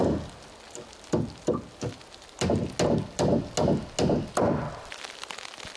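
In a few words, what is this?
hand saw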